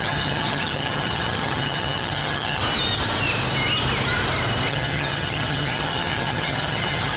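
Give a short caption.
Rural birdsong: scattered small-bird chirps.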